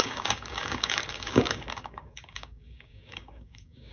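A thin clear plastic zip-top bag crinkling as it is handled. The crackling is dense for about two seconds, then thins to a few faint crackles.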